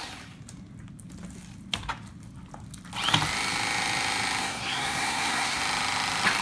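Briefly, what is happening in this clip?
Electric fillet knife running with a steady whine as it slices the skin off a northern pike fillet. It runs in three stretches.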